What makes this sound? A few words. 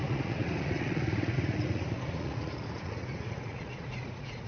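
motorbike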